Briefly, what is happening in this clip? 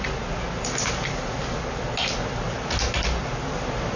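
Scattered, irregular clicks of typing on a computer keyboard, a dozen or so keystrokes with pauses between them.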